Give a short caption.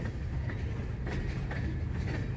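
Freight train cars rolling past with a steady rumble and wheel clatter.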